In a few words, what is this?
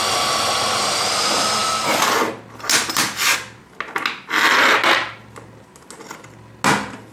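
band saw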